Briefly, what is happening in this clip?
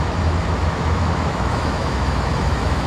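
Great Western Railway diesel multiple unit approaching along the platform, its engine and wheels making a steady rumble that grows slowly louder.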